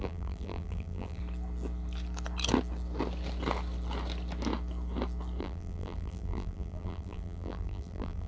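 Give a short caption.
Ritz Toasted Chips being bitten and chewed close to the microphone.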